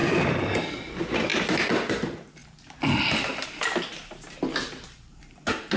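Drawers of a metal rolling tool cart being pulled open and pushed shut, giving a string of knocks and rattles, busiest in the first two seconds and then single knocks every second or so.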